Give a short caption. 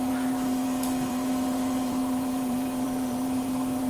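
Steady electrical hum: one low tone with fainter higher tones above it, unchanging throughout.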